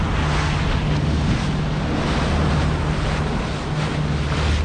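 Boat under way on open sea: a steady low engine hum under wind buffeting the microphone and the rush of water and waves.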